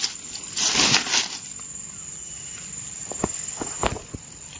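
Rustling and crackling in dry leaf litter and twigs as a fallen durian is picked up and handled. It is loudest at about one second, with a few short sharp clicks between about three and four seconds in. A steady high-pitched insect drone runs underneath throughout.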